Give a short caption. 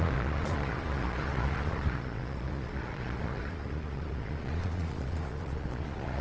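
Cloth rag wet with mineral spirits wiping glue overspray off a car's painted body and rear window glass: soft swishing strokes that come and go, over a steady low outdoor rumble.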